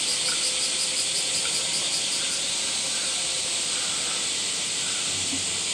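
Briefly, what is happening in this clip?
Steady, high, pulsing drone of a summer cicada chorus.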